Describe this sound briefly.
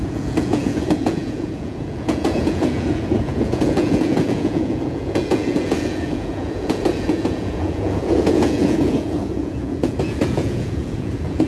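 Norfolk Southern freight train rolling past, its cars' wheels running steadily on the rails.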